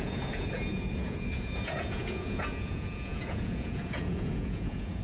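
Slow freight train's cars rolling away: a steady low rumble with a few scattered clicks and clunks of wheels over the rail, and a faint thin wheel squeal in the middle.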